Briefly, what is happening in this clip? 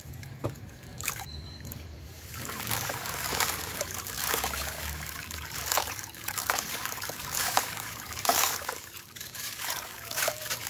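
A crumbly sand-cement chunk being crushed by hand, gritty crackles and crunches with the loose grit trickling and splashing into a tub of water.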